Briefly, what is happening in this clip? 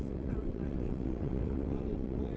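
Wind buffeting the microphone of a camera in flight on a tandem paraglider: a steady low rumble.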